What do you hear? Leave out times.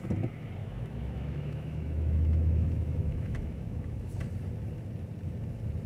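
Low rumble of a car driving slowly on wet pavement, heard from inside the cabin.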